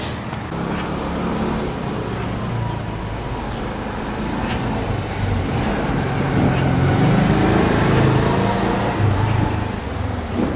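Street traffic: a motor vehicle's engine running close by, a low rumble that grows louder to a peak about two-thirds of the way through and then eases off.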